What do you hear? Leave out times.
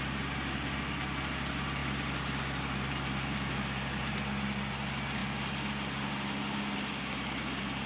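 Tractor engine running steadily under load while driving a rear rotary tiller through flooded rice-paddy mud.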